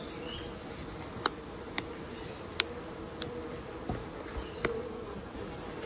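Honeybees buzzing over an open mini nuc hive, a steady hum, with about six sharp clicks and knocks as the wooden frames are shifted along the box.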